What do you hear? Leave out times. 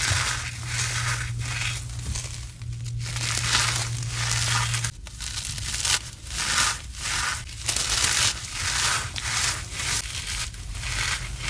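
Dry powdery material being crushed over and over, a run of irregular crunches with short gaps between them.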